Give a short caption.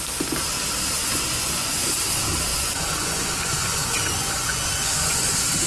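Chestnuts roasting on a wire grill over hibachi charcoal.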